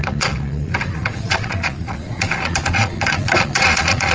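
Metal hardware clicking and rattling as a nut is turned by hand onto a bolt under a children's tricycle's steel seat bracket. The clicks are scattered at first and come in a quick, dense run from about halfway through.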